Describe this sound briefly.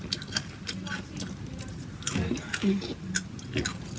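Someone chewing crunchy food close to the microphone: an irregular run of small crunches and clicks.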